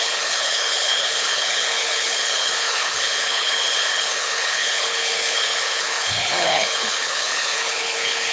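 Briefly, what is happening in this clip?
Head Kandy Commitment Issues blow-dry brush, a hot-air brush, running steadily while drying and styling hair: an even rush of air with a faint steady whine from its motor.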